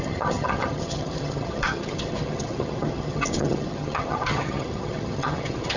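Ratchet of a long-handled wrench clicking in short irregular runs as the clutch cover bolts are tightened down onto the flywheel, with one sharper click about two seconds in.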